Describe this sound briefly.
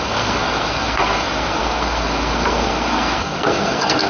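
Scattered light clicks and knocks of hand work at the engine: the funnel coming out and the oil filler cap going back on the rocker cover. They play over a faint steady hiss.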